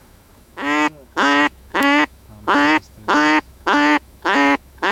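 A duck quacking: eight loud, evenly spaced quacks of even pitch, beginning about a second in, roughly one every 0.6 seconds.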